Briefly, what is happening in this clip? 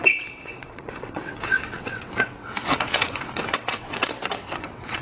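Keys and a small metal post office box door clicking and rattling as the box is unlocked and swung open, with many short sharp clicks throughout.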